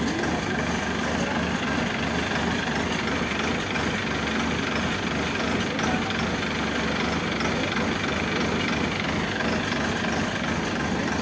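Rice combine harvester's engine running steadily, an even mechanical hum that does not change.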